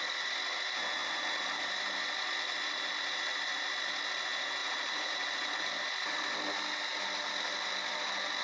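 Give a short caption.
Chester benchtop milling machine running an end mill through a row of mild steel bars held in a vise: a steady high whine with the sound of cutting.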